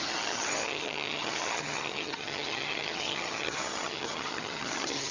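Vacuum cleaner running steadily with a rush of air and a constant hum, sucking up metal drill shavings from inside a soda machine door.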